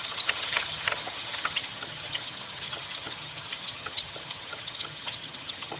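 Chopped garlic sizzling and crackling in hot oil in a wok as it is poured in, with many sharp pops; the sizzle is loudest at first and gradually eases off.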